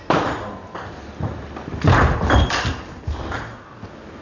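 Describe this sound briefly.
Table tennis rallies: the celluloid-type ball clicking off the rubber-faced bats and the table top in quick runs of sharp knocks, several rallies in turn with short pauses between points.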